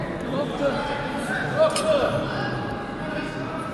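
Several people talking indistinctly in a large, echoing sports hall, with one sharp click or clap about two seconds in.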